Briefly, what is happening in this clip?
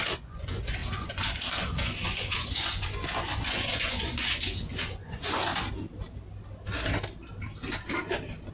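Kitchen handling sounds: scattered clicks, knocks and light clatter of dishes and utensils.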